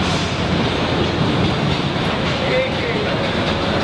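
Steady, loud machinery din of a car assembly line, with faint voices in the background.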